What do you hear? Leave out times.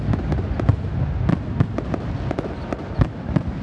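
Fireworks finale: a dense, continuous run of aerial shell bangs and crackling.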